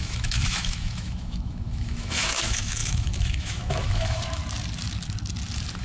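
Footsteps in rubber boots crunching through dry leaf litter, with one louder crunch about two and a half seconds in, then rustling as a wooden board lying on the leaves is grabbed and lifted, and a sharp knock at the very end.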